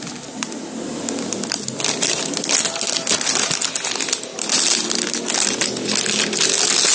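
Plastic sachets in a long strip crinkling and crackling as they are unfolded and handled, the crackles irregular and getting louder over the seconds.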